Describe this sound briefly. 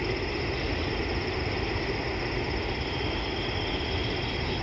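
A steady, high-pitched chorus of small calling animals over a low hiss.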